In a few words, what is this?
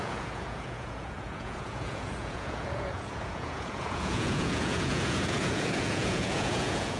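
ocean waves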